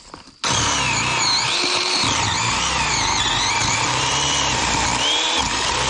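Battery-powered chainsaw switched on about half a second in and cutting through branches, its motor whine wavering and dipping in pitch as the chain bites into the wood.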